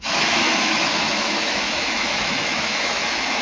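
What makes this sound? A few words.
rushing noise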